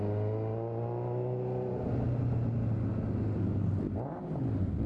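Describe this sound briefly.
Suzuki GSX750F's inline-four engine running through an open, straight-pipe exhaust as the motorcycle is ridden. The revs climb and fall back several times.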